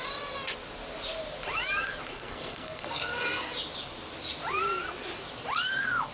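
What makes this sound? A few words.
kitten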